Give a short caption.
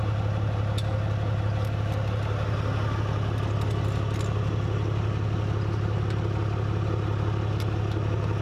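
Tow truck engine idling with a steady low hum. Over it come a few light metallic clinks and clanks as chains and straps are fitted to the truck's wheel-lift boom.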